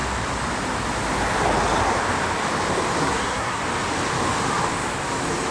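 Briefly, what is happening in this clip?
Road traffic running close by.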